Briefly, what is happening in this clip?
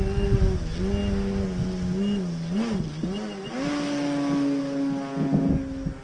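Electric motor and propeller of a 60-inch Pilot RC Laser aerobatic model plane in flight, the pitch wavering and gliding up and down with the throttle.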